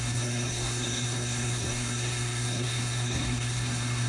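Steady hum with several constant tones from a powered-up but idle 2005 Haas MDC 500 CNC mill-drill center.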